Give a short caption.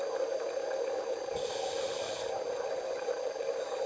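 Underwater recording of a scuba diver breathing: brief hisses of inhalation through the regulator.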